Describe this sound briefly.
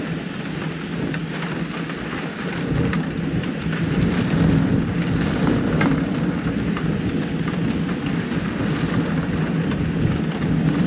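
Thunderstorm: steady heavy rain with low rumbles of thunder that swell a few times, and occasional sharp ticks of drops hitting the window glass.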